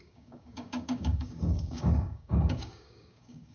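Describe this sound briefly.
Pliers and stiff 10-gauge electrical cable being handled and worked: irregular small clicks, scrapes and rustles with short pauses between them.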